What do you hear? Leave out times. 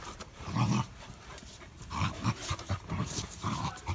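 A dachshund breathing hard and snuffling close up as it noses a basketball along, in short irregular puffs, with soft scuffs and taps of the ball on the paving.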